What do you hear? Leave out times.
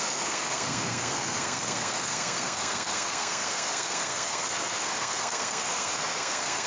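Steady rain falling, an even hiss that holds throughout, with a few single drops ticking louder now and then.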